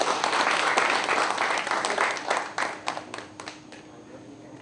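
Audience applauding, dense at first, then thinning to a few scattered claps that die out about four seconds in.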